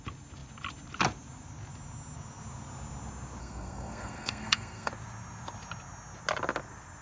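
Scattered plastic clicks and knocks as hose connectors and retaining clips on a BMW coolant expansion tank are worked loose by hand and with a pick tool. The loudest knock comes about a second in, and a quick cluster of clicks near the end, over a faint steady low hum.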